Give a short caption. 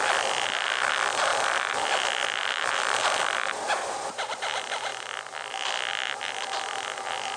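Techno track built from layered, slightly processed rhinoceros beetle sounds: dense clicking over a steady tone.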